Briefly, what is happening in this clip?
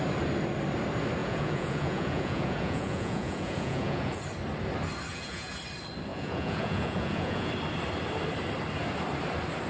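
A freight train passes close by, led by NSW 81 class diesel-electric locomotives with 16-cylinder EMD two-stroke engines.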